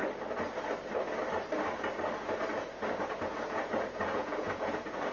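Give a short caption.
Bosch Logixx WAS32461 washing machine drum turning in the main wash, a full load of wet laundry tumbling and falling inside it with a dense, uneven patter.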